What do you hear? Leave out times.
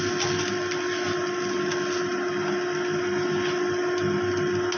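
Stir-fry sizzling and sauce bubbling in a wok, with a spatula clicking against the pan now and then, over a loud steady hum.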